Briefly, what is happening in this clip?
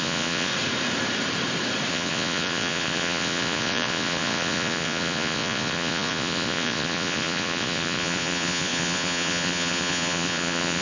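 Medical helicopter's engines running, a steady, unchanging rushing noise.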